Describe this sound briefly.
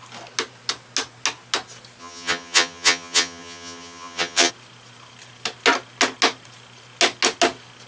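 A small hammer tapping lightly on a piece of hacksaw blade set against a rifle stock at the ramrod pipe, to mark its place: about two dozen short, sharp taps in uneven runs of two to four.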